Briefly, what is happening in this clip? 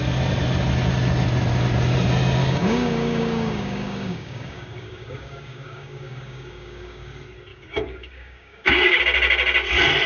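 Monster truck engine heard from the cab, revving hard again and again with its pitch sweeping up and down.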